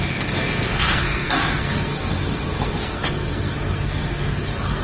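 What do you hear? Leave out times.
High-pitched animal calls.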